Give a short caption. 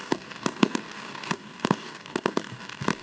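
Fireworks display going off in rapid, irregular succession.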